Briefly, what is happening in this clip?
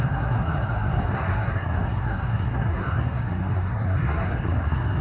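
Crickets chirping steadily over a faint low hum.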